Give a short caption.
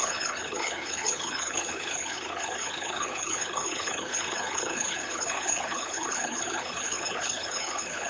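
Truck-mounted borewell drilling rig running while it drills: a steady, dense mechanical noise from its engine and drilling gear, with a thin high whine held over it.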